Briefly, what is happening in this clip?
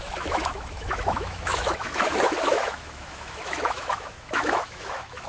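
Water lapping and splashing in uneven surges.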